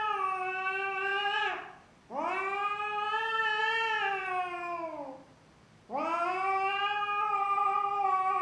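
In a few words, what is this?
cat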